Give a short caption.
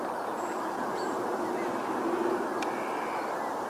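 A steady outdoor background rush with a faint low hum that comes and goes, and a few brief, faint high bird calls in the distance.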